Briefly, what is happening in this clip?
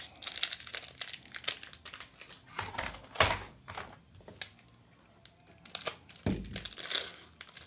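Foil wrapper of a trading-card pack crinkling and tearing as it is ripped open and pulled off by hand, in irregular crackles with a few louder bursts.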